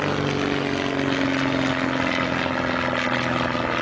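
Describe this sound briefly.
Propeller-driven airplane flying past.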